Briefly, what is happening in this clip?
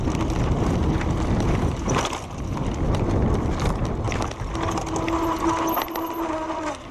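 Mountain bike clattering down a rocky trail: a constant rush of wind and tyre noise with knocks and rattles from the bike over the stones.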